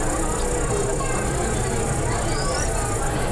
Swallows buzz the bell-tower :: Topolò UD, Italy
On several clear summer evenings I witnessed flights of swallows circling the valley and doing hard turns against the wall of the church bell-tower...no doubt in some sort of joyful game or show of stamina...the hard, flat wall of the church returned their cries...